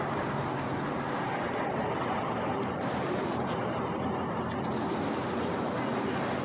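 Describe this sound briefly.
Steady traffic noise: an even rush of road vehicles with no single event standing out.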